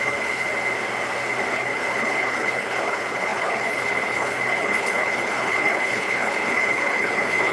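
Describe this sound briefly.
New Taipei Metro Circular Line train running at speed, heard from inside the front car: steady rumbling running noise with a high motor whine that slowly rises in pitch as the train gathers speed.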